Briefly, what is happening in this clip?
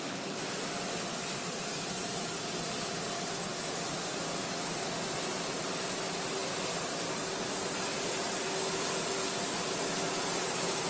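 Jet airliner turbine noise.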